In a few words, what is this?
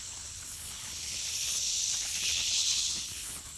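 insects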